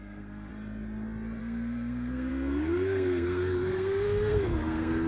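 Yamaha MT-25's 249 cc parallel-twin engine pulling hard under acceleration. The revs climb, rise sharply about three seconds in, then drop near the end as it shifts up, with wind rush building as speed picks up.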